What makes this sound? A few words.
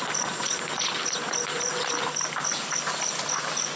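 insect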